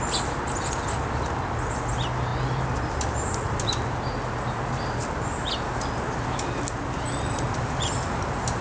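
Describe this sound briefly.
Small wild birds chirping, with short high call notes scattered throughout over a steady rushing outdoor background with a low hum. A few sharp clicks stand out here and there.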